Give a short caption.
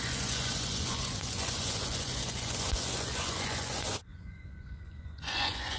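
Amaranth grains popping in a hot iron kadhai while a cloth sweeps them around.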